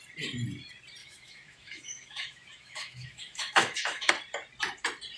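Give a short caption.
Small stiff brush scrubbing a motorcycle engine's casing wet with an oxalic acid and dish-soap degreaser.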